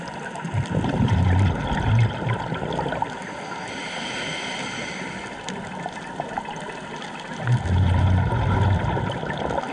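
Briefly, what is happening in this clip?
Scuba diver breathing through a regulator, heard underwater.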